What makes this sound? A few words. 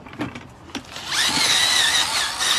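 power drill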